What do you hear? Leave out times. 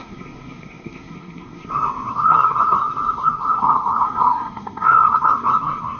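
Zebra dove (local perkutut) cooing.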